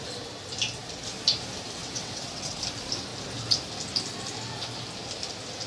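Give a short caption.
Onion bhajis deep-frying in hot oil in a kadhai: steady sizzling with many small crisp pops and crackles.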